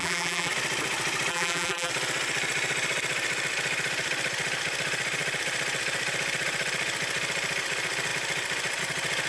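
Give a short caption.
Zontes Tiger 125cc motorcycle's air-cooled single-cylinder engine idling steadily.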